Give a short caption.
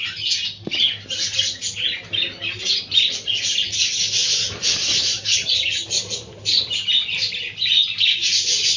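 Budgerigar nestlings chirping in rapid, almost unbroken runs of high-pitched calls: the begging of chicks being fed by the hen.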